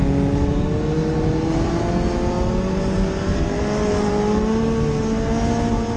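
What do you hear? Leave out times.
A motorcycle engine pulling under steady throttle.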